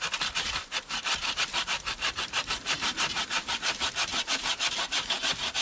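Wooden-framed bucksaw with a 21-inch Bahco dry-wood blade sawing through a branch in fast, even strokes, about five a second.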